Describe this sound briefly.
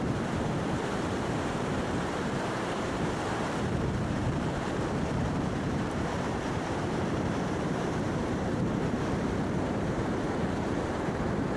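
Nisqually River whitewater rushing under a footbridge: a steady, unbroken roar of fast-moving water.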